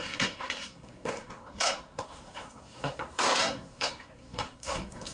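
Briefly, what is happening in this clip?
A metal Upper Deck The Cup hockey card tin being handled and opened: irregular knocks, clinks and scrapes of the tin and its lid against a glass counter, in short scattered bursts with brief quiet gaps.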